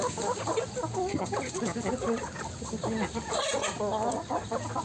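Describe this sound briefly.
A flock of chickens, hens and roosters, clucking in short repeated calls as they forage.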